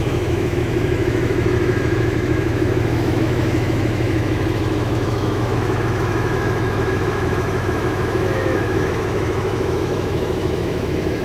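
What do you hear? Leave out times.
Diesel locomotive of a passenger train running as the train rolls slowly past.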